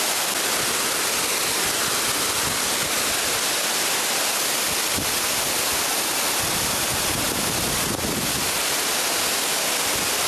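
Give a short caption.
Large waterfall pouring into its plunge pool: a loud, steady rush of falling water.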